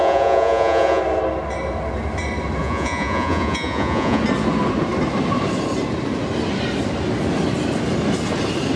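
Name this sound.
freight train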